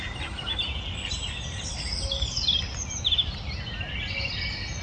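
Small songbirds singing and chirping in a busy overlapping chorus of quick high notes and trills, with a run of rapid repeated notes about three seconds in and again near the end. A steady low rumble sits underneath.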